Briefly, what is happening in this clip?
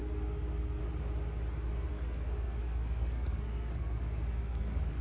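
Steady low background rumble at an even level.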